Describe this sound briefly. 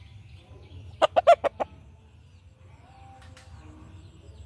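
White chickens, a rooster and hens, making soft, scattered clucks and calls.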